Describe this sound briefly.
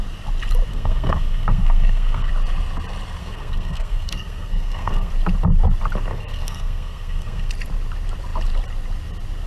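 Water lapping and sloshing against a Tempest 170 sea kayak's hull, heard close from its deck, over a low steady rumble, with a few irregular louder slaps.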